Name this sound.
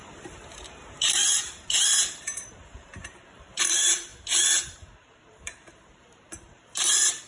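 impact gun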